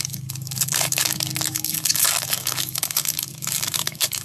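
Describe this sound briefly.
Foil wrapper of an Upper Deck Allure hockey card pack being torn open by hand, crinkling and crackling irregularly.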